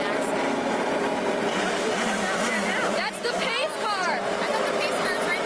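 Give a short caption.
IndyCar race cars' Honda V8 engines running on the oval.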